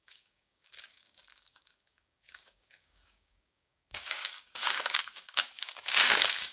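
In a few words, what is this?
plastic bag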